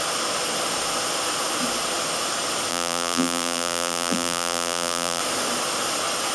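Steady hiss, with a few soft taps as paper number cards are set down on a tabletop, the clearest two about three and a half and four and a half seconds in.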